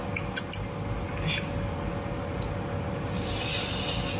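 A few sharp clicks of a fork against a bowl, the two loudest within the first second. Then, from about three seconds in, beaten egg poured into a hot nonstick pan starts to sizzle. A steady faint hum from the induction cooktop runs underneath.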